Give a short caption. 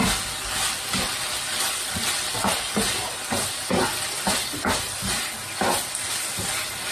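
Fish balls and Thai basil sizzling in a frying pan as a wooden spatula stirs them.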